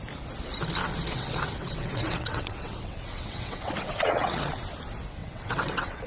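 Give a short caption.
Carp splashing and swirling at the pond surface close to the bank. There are a few sudden splashes.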